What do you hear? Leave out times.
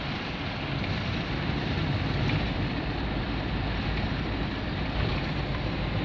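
Cabin noise of a Ford Sierra 1.8 on the move.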